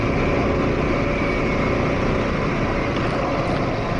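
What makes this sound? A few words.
motorcycle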